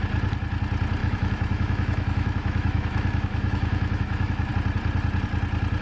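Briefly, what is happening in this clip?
BMW F850 GS parallel-twin engine running steadily at low revs as the motorcycle rolls slowly along.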